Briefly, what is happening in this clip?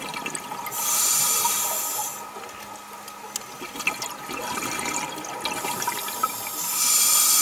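Scuba diver breathing through a regulator underwater.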